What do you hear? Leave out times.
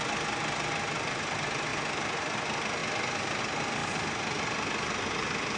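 Mercedes-Benz Sprinter van's engine idling steadily, heard up close.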